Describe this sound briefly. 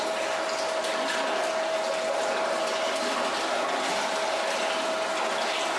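Electric potato chip slicing machine running with water flowing through it: a steady hum over running water as the cut slices wash out of the chute.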